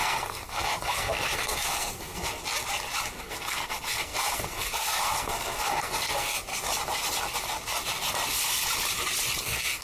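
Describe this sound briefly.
Scissors cutting through thin plastic sheeting from a paddling pool, with the sheet crinkling and rustling as it is handled, and small clicks throughout.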